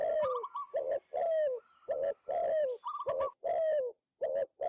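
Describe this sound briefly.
Mixed recorded calls of spotted doves, red collared doves and zebra doves.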